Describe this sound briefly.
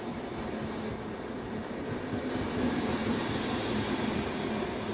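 SBB double-deck intercity train pulling out of the station.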